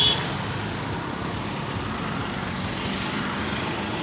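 Road traffic noise from passing vehicles: a steady rumble and hiss. A vehicle horn beeps briefly right at the start.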